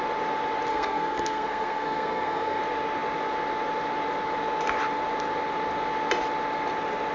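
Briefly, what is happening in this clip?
Induction cooktop giving a steady, high-pitched whine under a pan of chicken and black beans, with a silicone spatula scraping and knocking a few times on the pan as the food is stirred.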